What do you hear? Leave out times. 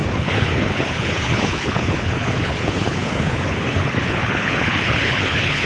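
Rough surf breaking and washing over a pebble beach, a steady rush of waves with wind buffeting the microphone.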